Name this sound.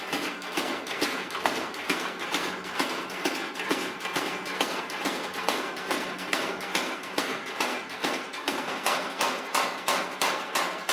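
forging hammer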